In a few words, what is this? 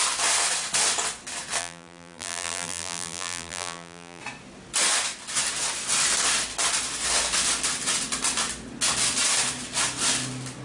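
drill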